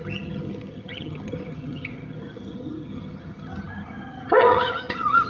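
Small green pet parrots chirping a few short, faint times, then a loud, rising squawk near the end with a shorter wobbling call after it.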